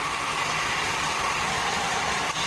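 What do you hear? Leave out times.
Steady running noise of a train at speed, heard from inside the cab, played back sped up fourfold so it is a continuous high rushing sound.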